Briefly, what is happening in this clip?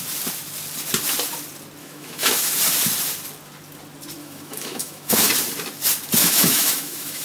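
Thin plastic bag crinkling and rustling in irregular bursts as a cat shifts and paws inside it.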